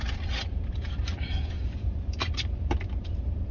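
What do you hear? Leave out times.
Steady low hum of a parked vehicle's engine and air conditioning running, with a few faint clicks and rustles as food is handled.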